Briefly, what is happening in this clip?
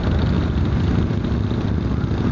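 Honda Valkyrie's flat-six engine running under way.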